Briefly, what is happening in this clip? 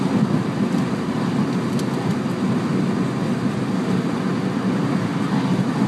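Steady road and engine noise inside a car's cabin at motorway speed.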